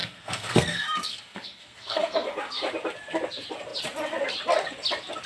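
Rhode Island Red chickens clucking, a run of short clucks, with a single thump about a second in. The sound cuts off suddenly near the end.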